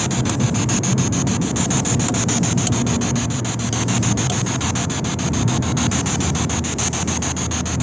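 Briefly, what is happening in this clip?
Camcorder microphone rubbing and scraping against clothing, over a steady low rumble inside a moving car.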